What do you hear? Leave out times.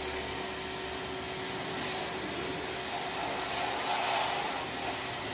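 Electric water pump motor running steadily, a constant hum with a hiss over it.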